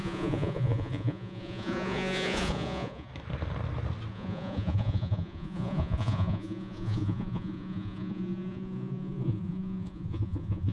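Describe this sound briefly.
Audi cars accelerating past one after another, their engines revving up through the gears in rising sweeps over a steady low rumble.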